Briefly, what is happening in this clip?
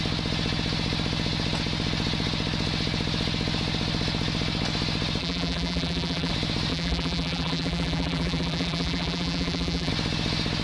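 Table circular saw running steadily, its blade cutting through sengon wood boards in passes, the cuts adding a higher, hissing rasp over the machine's drone.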